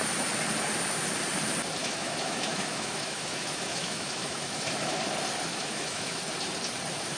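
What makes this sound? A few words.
rain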